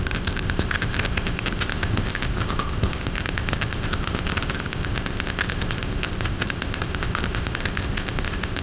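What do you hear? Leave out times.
Long acrylic fingernails tapping rapidly on front teeth, a continuous run of sharp little clicks, picked up close to the mouth by a wired earphone's inline mic.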